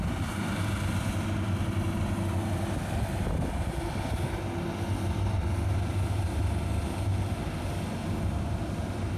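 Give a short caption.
Skid steer loader's engine running without a break, its pitch and loudness rising and falling a little as the machine is driven and worked.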